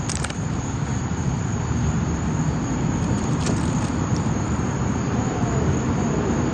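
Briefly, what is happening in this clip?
Insects trilling steadily in one high, unbroken tone.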